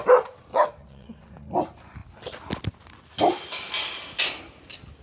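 A dog barking, several short barks in quick succession, with a few more scattered later and a stretch of rough noise around the middle.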